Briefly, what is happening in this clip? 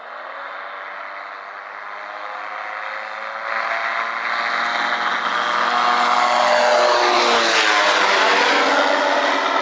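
P&M Aviation QuikR 912S weight-shift microlight trike making a low pass, its Rotax 912S four-cylinder engine and propeller running at steady power.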